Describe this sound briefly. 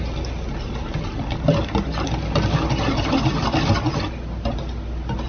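Wire whisk stirring chopped chocolate into custard cream in a glass bowl: faint wet scraping and tapping of the wires against the glass.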